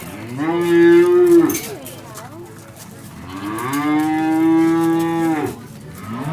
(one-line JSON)
{"title": "Voe & District Agricultural Show, Voe, Shetland Islands, UK - Cows at the Voe Show", "date": "2013-03-08 13:06:00", "description": "This is the sound of cattle (especially prize-winning bulls) in their pens at the Voe & District Agricultural Show in Shetland. All of the bulls you can hear are from the local area, and many of them have rosettes. I have a feeling - if my memory is right - that the noisiest of the bulls was actually a wee Shetland bull. The Shetland cattle are comparatively small in stature, but make up for this I reckon in noise. Recorded with Naiant X-X microphones and FOSTEX FR-2LE.", "latitude": "60.36", "longitude": "-1.26", "altitude": "77", "timezone": "Europe/London"}